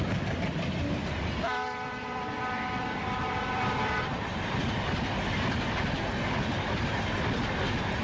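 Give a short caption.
ALCo diesel locomotive sounding its air horn in two long blasts.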